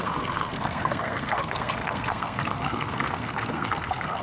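Water trickling and splashing steadily, a continuous patter of small irregular drips and splashes.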